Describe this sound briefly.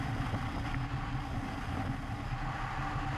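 Motorcycle engine running steadily at highway speed with a broad rush of wind and road noise, heard from a camera mounted on the bike.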